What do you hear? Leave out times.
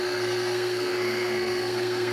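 Belt-driven horizontal cutting frame on a rose engine lathe, its spinning cutter taking light cuts in the side of a wooden cylinder: a steady mechanical hum and whine.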